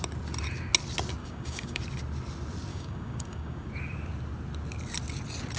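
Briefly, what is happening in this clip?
Shaved ice being chewed and crunched in the mouth.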